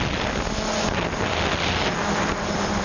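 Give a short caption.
DJI Phantom quadcopter's electric motors and propellers running in flight, heard from on board: a loud, steady buzzing hum with a pitch that shifts slightly up and down as the motors change speed, mixed with rushing air noise.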